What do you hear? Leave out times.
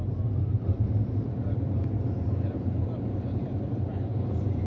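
Steady low road and engine rumble of a car driving at speed, heard from inside the cabin, with a few short louder knocks.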